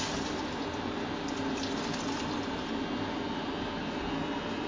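Water running from a kitchen mixer tap into the sink, a steady rush that eases a little just after the start.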